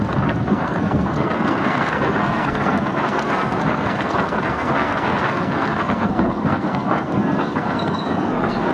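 Steady wind noise buffeting the microphone, an even rushing sound with a low rumble underneath and no clear events.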